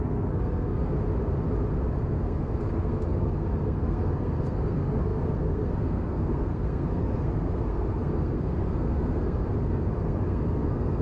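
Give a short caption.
Airbus A320 cabin noise in flight, heard at a window seat over the wing: a loud, steady, low rumble of the engines and rushing air, with a faint steady hum above it.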